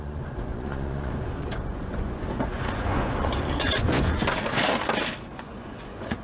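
A car driving in traffic, heard from its dashcam in the cabin: a steady low engine and road rumble. A cluster of sharp clicks and rattles comes about four to five seconds in, with a few single clicks after it.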